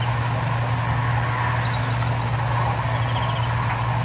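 Steady low hum over faint outdoor background noise, with a couple of faint high chirps; no distinct pecking or other sudden sound.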